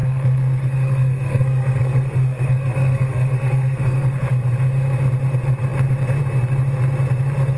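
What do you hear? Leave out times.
Wakesurf boat's inboard engine running at a steady cruising speed, a constant low drone that does not change, over an even hiss of rushing water.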